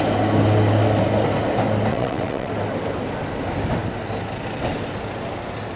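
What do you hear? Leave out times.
Vintage electric tram rolling past and moving away.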